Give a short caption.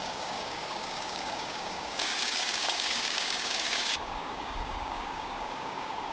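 A steady rushing hiss like running water.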